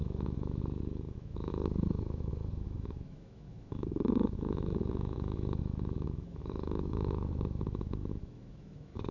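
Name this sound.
cat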